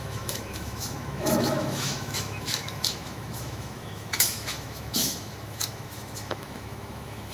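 Strips of adhesive tape being handled, peeled and pressed onto a dog's foreleg, giving scattered crisp clicks and crackles, with a rustle about one and a half seconds in. A low steady hum runs underneath.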